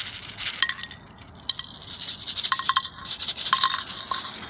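Steel BBs being poured into a BB gun to reload it: a dense rattle of small metal balls with light ringing clinks, and one sharp click near the end.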